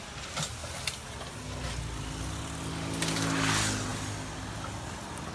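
Engines of a mini excavator and a farm tractor working as they clear and level ground, a steady low hum that grows stronger after the first second or so. A few sharp clicks sound early, and there is a swell of rushing noise about three and a half seconds in.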